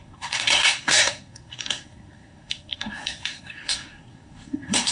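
Metallic clicks and snaps of a Para Ordnance Expert Carry .45 ACP pistol being function-checked after reassembly, its slide worked and its controls operated by hand. A loud sharp snap comes about a second in, lighter clicks follow, and a quick cluster of snaps comes near the end.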